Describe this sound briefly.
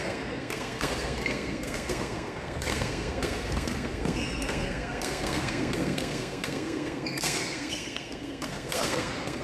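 Badminton rackets striking a shuttlecock in a rally: sharp, irregular cracks echoing in a large gym hall, with brief high squeaks of shoes on the court floor and a background murmur of voices.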